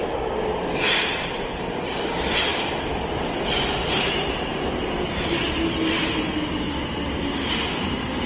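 Tokyo Metro Marunouchi Line 02 series subway train running along the platform: a steady rumble with wheels clacking over rail joints every second or so, a high wheel squeal, and a low whine that falls in pitch about two-thirds of the way through.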